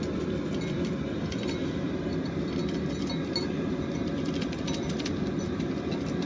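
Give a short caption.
Forge fire running with a steady low roar, with faint scattered metal clinks over it.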